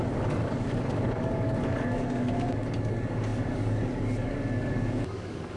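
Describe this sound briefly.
Combine harvester's engine and drivetrain running steadily as heard inside the cab while travelling on the road: a loud drone with a deep rumble and steady whining tones.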